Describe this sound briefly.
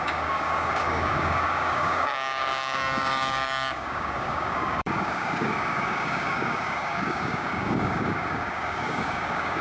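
Heavy diesel engines of a crawler bulldozer and a dump truck running steadily at work.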